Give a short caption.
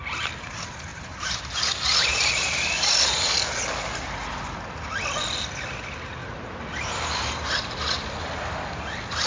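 Small electric RC cars driving on rough asphalt: tyres and grit hissing, motors whining up and down with the throttle, and scattered knocks and clicks.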